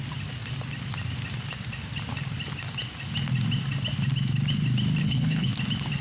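A rapid, steady series of short high chirps, about three or four a second, from an animal calling, over a low rumble that grows louder about halfway through.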